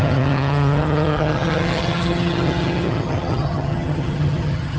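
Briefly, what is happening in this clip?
A motor vehicle passing on the road.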